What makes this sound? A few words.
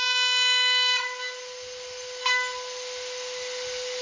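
CNC router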